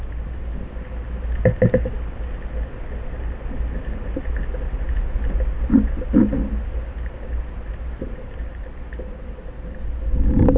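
Underwater audio from a camera housing on a speargun: a steady low rumble of water against the housing, with a few dull knocks about two seconds in and twice around six seconds.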